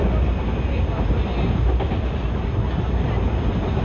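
Running noise of an ICF passenger coach moving along the track: a steady, loud low rumble of wheels and body with no distinct rail-joint clicks.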